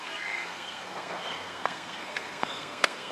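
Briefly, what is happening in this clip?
Small birds chirping again and again in short rising calls over a steady outdoor hiss.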